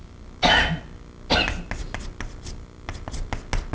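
A man coughs once, about half a second in. Then a stick of chalk taps and scratches on a blackboard in quick, separate strokes as characters are written.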